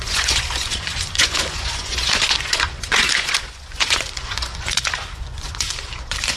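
Footsteps crunching through dry fallen bamboo canes and dead leaves, with irregular snaps and cracks of breaking stalks, over a low steady rumble.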